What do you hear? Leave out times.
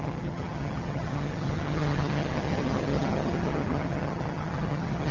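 Portable generator engine running at a steady speed, a constant low hum.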